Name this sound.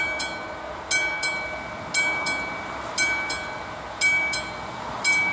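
crossing bell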